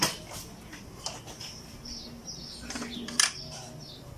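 Birds chirping faintly in the background, with two sharp clicks, one right at the start and one about three and a half seconds in.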